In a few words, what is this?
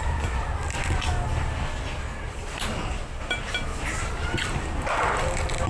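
eating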